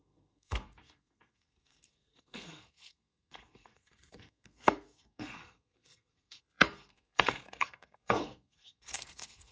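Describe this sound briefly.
Seafood being prepared by hand: a long series of separate sharp knocks, cracks and thunks from cutting and cracking lobster and crab.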